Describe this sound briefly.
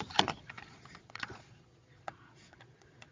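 Handling clatter of a small plastic toy figure being moved and set down on a table.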